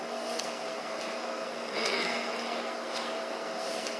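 Steady electrical hum from bench equipment, with a short hiss a little past halfway.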